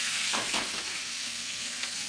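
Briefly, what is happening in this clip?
Vegetables sizzling in hot oil in a wok as they are stir-fried, a steady hiss broken by a few short knocks of stirring.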